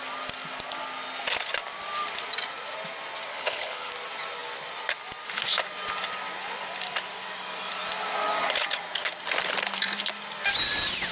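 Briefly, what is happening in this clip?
A small handheld power tool runs with a steady high whine: a few short bursts.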